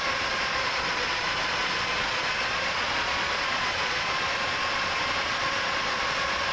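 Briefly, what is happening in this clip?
Micro FPV quadcopter's HGLRC 1104 7500kv brushless motors and Gemfan 3018 props whining steadily over a hiss of prop wash, heard from a camera on board.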